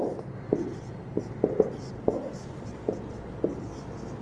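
Marker pen writing on a whiteboard: a faint, irregular series of short strokes and taps as symbols are written.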